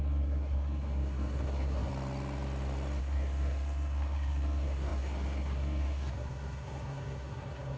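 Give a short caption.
New Holland skid steer engine running steadily while the machine moves snow with its bucket.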